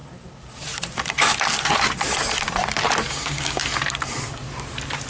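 A quick, irregular run of scrapes and clicks that starts about half a second in and continues almost to the end.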